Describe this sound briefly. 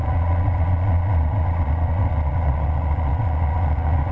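Ural sidecar motorcycle's boxer-twin engine running at road speed, with wind noise.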